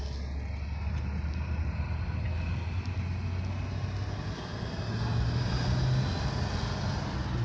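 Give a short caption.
The supercharged straight-six engine of a 1938 Graham Sharknose running under way, heard from inside the cabin.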